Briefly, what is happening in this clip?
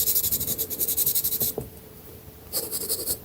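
Graphite pencil shading on sketchbook paper with the side of the lead.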